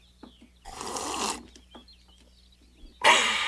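A man drinking from a glass of water, making two breathy sounds: a shorter one about a second in and a louder one near the end.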